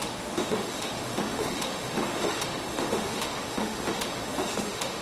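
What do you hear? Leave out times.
Spring-making machines running on a factory floor.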